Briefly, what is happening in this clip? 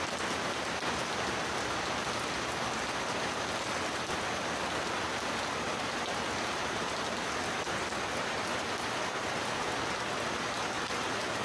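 Steady heavy rain falling on a metal roof, a constant hiss with scattered sharp ticks of single drops.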